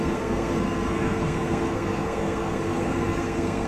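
Steady, unchanging mechanical hum and low rumble with a few held tones, picked up by an open microphone.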